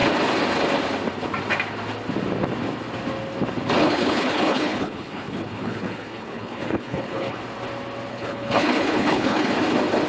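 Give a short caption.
Diesel machinery running steadily.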